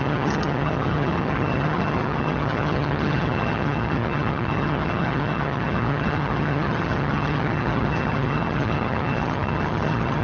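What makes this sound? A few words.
traffic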